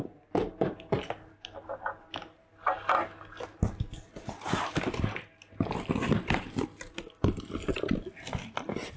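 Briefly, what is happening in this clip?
Clear plastic toy packets crinkling and rustling in bursts as hands rummage through a box of bagged toys. After a brief gap, fingers tap, scratch and scrape on a taped cardboard box and pull its flaps open, in many short knocks.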